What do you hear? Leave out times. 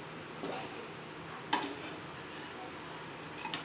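A cricket trilling steadily on one high note, with a few light clicks and knocks from bread and utensils being handled on a frying pan.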